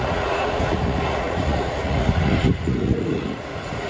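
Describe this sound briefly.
Airbus A330 airliner's twin jet engines running as it rolls along the runway on the ground: a steady whine and rush of engine noise over a low rumble that swells and fades.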